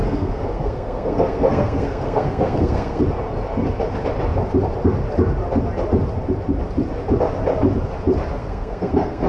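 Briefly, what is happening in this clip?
Iga Railway electric railcar, a rebuilt former Tokyu car, running at speed, heard from inside the passenger car. A steady rumble with frequent short clacks of the wheels on the track.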